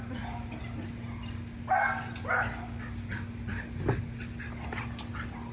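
A dog barking twice, a short bark about two seconds in and another half a second later, then a single low thump about four seconds in.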